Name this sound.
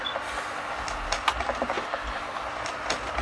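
phone keyboard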